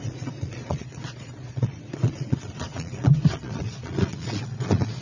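Pleated cabin AC filter being pushed by hand into its housing under a Renault Kwid's dashboard: irregular scraping, rubbing and small clicks as it slides in, with one loud knock about three seconds in.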